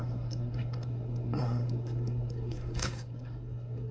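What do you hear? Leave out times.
A person chewing close to the microphone: a few short wet smacks and clicks of the mouth.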